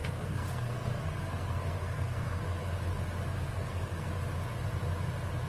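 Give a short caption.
Steady low droning hum, like a fan or motor, with faint scrapes of a wooden spoon against an aluminium pot during the first two-thirds.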